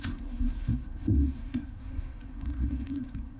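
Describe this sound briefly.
A thin slab of ice handled with gloved fingers on a wooden plate.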